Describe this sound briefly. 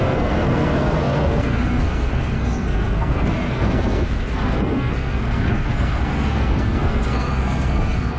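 Off-road SUV driving over rough tundra, heard from a camera mounted on the outside of the body: a steady, loud engine and tyre rumble.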